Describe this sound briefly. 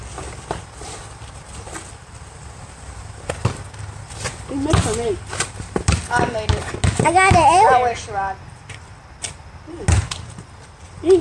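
A basketball bouncing on hard ground in single, irregularly spaced thuds, about a dozen in all, with children's voices in between.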